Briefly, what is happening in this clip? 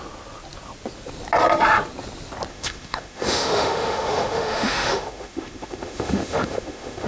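A man chewing a full mouthful of scrambled eggs.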